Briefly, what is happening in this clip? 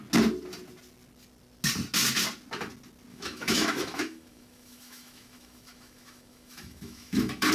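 Plastic motorcycle body panels knocking and clattering as they are pulled off the frame of a Honda CB500, in four separate bursts of handling with quiet in between.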